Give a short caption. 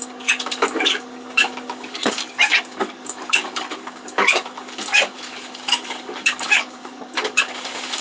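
Rapid, irregular clicks and taps of a small dog's claws on a hard floor and against a wire dog crate as the dog is walked in and out of it on a leash. Under them runs a steady low hum.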